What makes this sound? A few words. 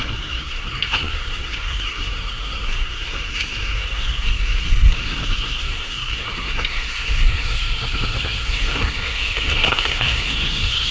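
toy motor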